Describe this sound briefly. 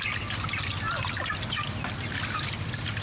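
Water dripping and splashing as raw plucked quail are rinsed and squeezed by hand in a metal bowl of water, with many small irregular drips and clicks.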